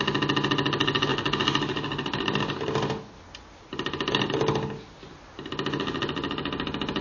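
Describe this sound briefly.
Homemade three-piston Stirling engine running a magnet-and-coil generator, its oscillating magnet rattling fast against the plastic coil holder.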